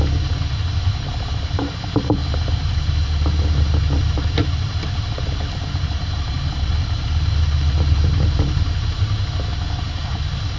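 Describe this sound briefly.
Fishing boat's engine running steadily with a low drone, under a few short knocks from handling on board.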